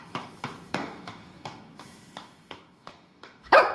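Small dog yapping: short, sharp yaps about three a second, with one much louder yap near the end.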